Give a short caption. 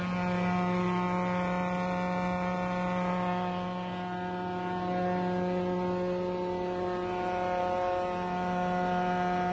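PTO-driven T30 sewer jetter truck (35 L/min at 5000 psi) running at full revs: the truck engine and high-pressure jetting pump give a steady drone. Spray hisses from the reverse turbine nozzle working in the drain, with mist blowing back out of the pipe.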